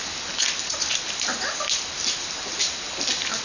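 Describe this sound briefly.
A very young Dalmatian puppy pawing and nosing at fleece bedding, making irregular small clicks and scratches over a steady faint hiss.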